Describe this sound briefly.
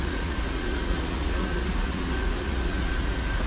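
Steady workshop background noise: an even hum and hiss with a faint steady high tone, like ventilation or machinery running, with no distinct knocks.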